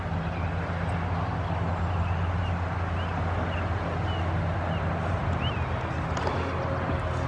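A steady low engine hum runs throughout, with a few short, high bird chirps over it in the middle.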